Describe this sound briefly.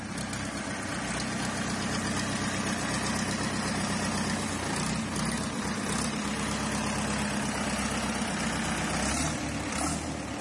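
Deutz F4L913 air-cooled four-cylinder diesel engine running on a test stand just after starting, with its engine speed shifting a few times and occasional sharp clicks over the steady running.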